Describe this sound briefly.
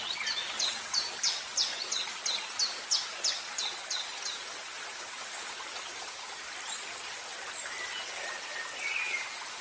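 A small forest creek flowing over rocks, a steady babble.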